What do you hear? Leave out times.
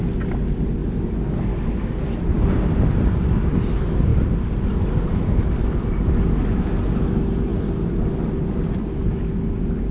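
Wind buffeting the microphone, a steady low rumble, with a constant droning hum underneath.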